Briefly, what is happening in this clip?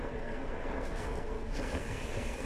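Mountain bike riding along a dirt track: a steady rumble of tyres rolling over packed dirt and sand, with wind on the microphone.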